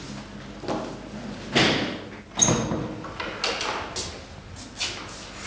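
A panelled door opening and being pushed shut, with a series of knocks and thuds, the loudest about two seconds in.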